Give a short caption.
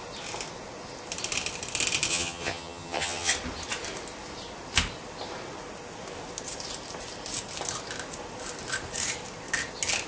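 Knife cutting a herring on a wooden cutting board: soft scrapes and scattered sharp clicks of the blade meeting the board.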